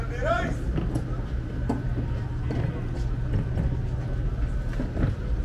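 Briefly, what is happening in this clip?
Steady low rumble of an outdoor waterfront.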